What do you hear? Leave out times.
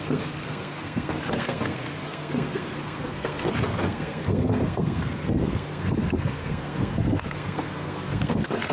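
Automatic soap packing machine running: a steady low hum with irregular clicking and clatter from its moving parts and the wrapped soap bars.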